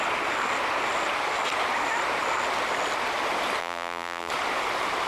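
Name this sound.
stream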